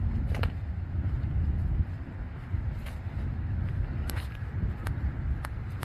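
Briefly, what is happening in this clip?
Steady low outdoor rumble that flutters in level, with scattered light clicks over it.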